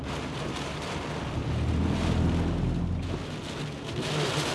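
Heavy rain pelting a moving car's roof and windshield, heard from inside the cabin. A low rumble swells about two seconds in and fades a second or so later.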